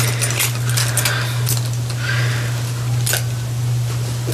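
Small metal clicks and light rattling of a key clasp and key ring being fiddled with by hand on a fabric bag, over a steady low hum.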